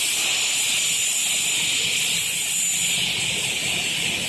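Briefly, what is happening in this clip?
Double-head cutting saw for aluminium and PVC window profiles running, its hard-alloy (carbide) blades spinning with a steady high whine over a loud hiss.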